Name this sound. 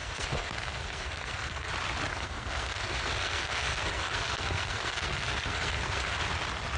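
rain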